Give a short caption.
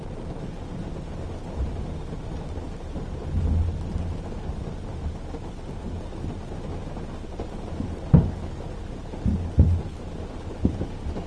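Steady rain beating on a car roof.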